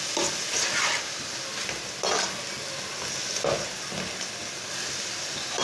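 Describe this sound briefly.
A slotted metal spoon stirring spinach and red lentils through frying masala in a metal karahi.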